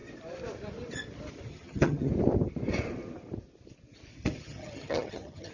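Indistinct voices of people talking nearby, loudest about two to three seconds in, with a sharp knock about four and a half seconds in.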